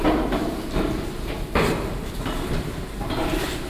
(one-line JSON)
{"title": "stolzembourg, old copper mine, exit", "date": "2011-08-09 22:45:00", "description": "Climbing up a metal ladder construction to the exit of the mine. The sound of the steps and my heavy breathing.\nStolzemburg, alte Kupfermine, Ausgang\nAufstieg an einer Metalleiter zum Ausgang der Mine. Das Geräusch der Schritte und mein heftiger Atem.\nStolzembourg, ancienne mine de cuivre, sortie\nEscalade d’une échelle en métal vers la sortie de la mine. Le bruit des pas et de ma respiration intense.\nProject - Klangraum Our - topographic field recordings, sound objects and social ambiences", "latitude": "49.97", "longitude": "6.16", "timezone": "Europe/Luxembourg"}